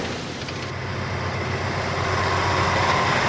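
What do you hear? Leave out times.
Military truck engines running as a convoy drives past.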